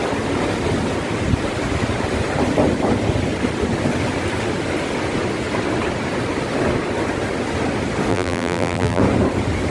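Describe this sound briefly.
Cyclone wind blowing steadily through trees with driving rain.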